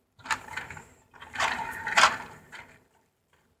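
Toy train engines being handled and shifted on their track, giving a few irregular clicks and rattles that stop about three seconds in.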